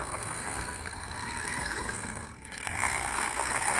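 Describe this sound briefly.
Hard plastic wheels of a toy car rolling and scraping along rough concrete as it is pushed by hand. The rasp swells and fades several times as the car is pushed back and forth.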